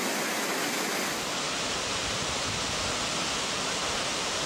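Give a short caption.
Fast-flowing floodwater rushing, a loud steady noise of churning water.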